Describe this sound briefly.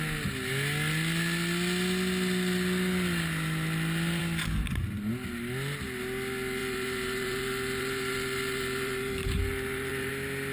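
Small engine of a snow vehicle pulling through deep powder, its note dipping and recovering a couple of times.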